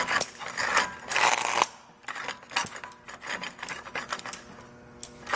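Power Fist 5-inch angle grinder plugged in with its motor shorting out, crackling and sputtering in irregular bursts over a faint electrical hum; the bursts ease off midway and pick up again near the end. The sound of a burning, arcing motor winding.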